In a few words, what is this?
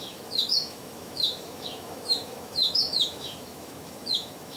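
house finch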